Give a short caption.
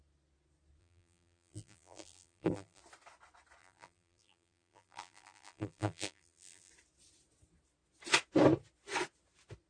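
Jars, a bottle and a plastic electric kettle handled on a kitchen counter: scattered clicks, taps and knocks as lids are opened and things are picked up and set down, over a faint steady hum.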